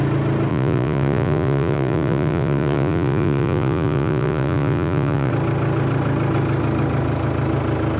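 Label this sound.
backhoe engine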